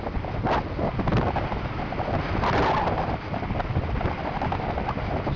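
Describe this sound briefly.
Wind buffeting the camera microphone in uneven gusts, with scattered clicks and knocks throughout.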